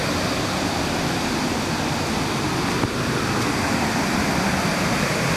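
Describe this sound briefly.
Steady rush of a fast, muddy creek running over rapids near the falls.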